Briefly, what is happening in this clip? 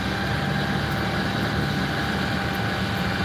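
Flatbed tow truck engine idling steadily, with a steady whine over a low hum.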